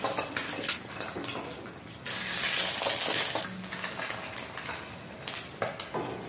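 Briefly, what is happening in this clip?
Stainless steel wok handled on a stove, giving a few light metal knocks and clinks at irregular intervals.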